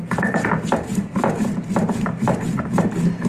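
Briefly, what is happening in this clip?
Stone muller ground back and forth on a stone grinding slab (sil-nora), crushing green chillies into paste.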